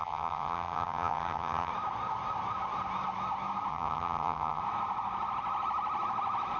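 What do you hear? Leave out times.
Police car siren in a fast yelp.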